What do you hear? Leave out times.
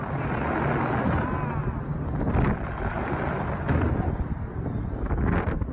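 Fireworks bursting in a dense, continuous barrage of bangs and crackle.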